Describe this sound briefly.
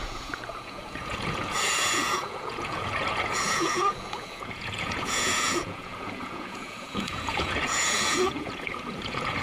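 Scuba regulator breathing heard underwater through a camera housing.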